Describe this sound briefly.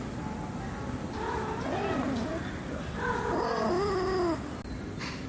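Domestic cat trilling: three chirpy calls that rise and fall in pitch, the last one the longest and loudest.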